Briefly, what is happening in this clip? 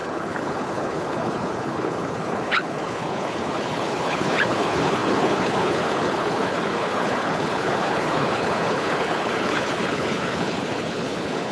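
Ocean surf: small waves breaking and washing up a sandy beach in a steady rush that slowly swells and eases. About a dozen short, sharp, high-pitched animal calls sound through the first two-thirds.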